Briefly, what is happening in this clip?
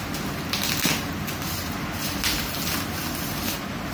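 Plastic bubble wrap rustling and crinkling as it is pulled off a spool by hand.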